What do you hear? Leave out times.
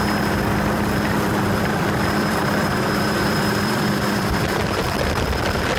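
A motor running steadily under a rush of wind noise.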